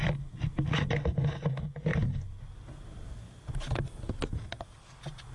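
Close knocks, clatter and rustling of handling in a car's engine bay, over a steady low hum. A faint steady high whine comes in about halfway through.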